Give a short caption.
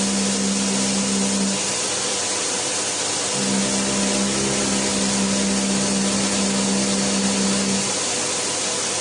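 Cordless drill boring holes for wall plugs into a wall.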